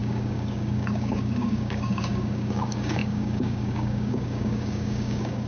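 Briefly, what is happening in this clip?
Wooden chopsticks clicking lightly against a ceramic bowl and quiet chewing of soft simmered fish, a few sharp ticks scattered through, over a steady low hum in the room.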